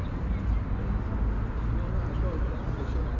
Platz der Deutschen Einheit, Hamm, Germany - in front of city library closed doors
lingering in front of the city library entrance, locked doors, usually it would be busy in and out here this time...
Nordrhein-Westfalen, Deutschland, 1 April 2020, ~17:00